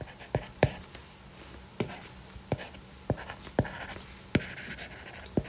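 A stylus writing on a tablet's glass screen: a string of irregular sharp taps as the nib touches down, with short scratching strokes between them.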